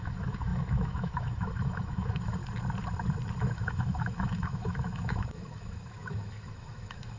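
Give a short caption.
Scuba diver breathing through a regulator, heard through an underwater camera housing.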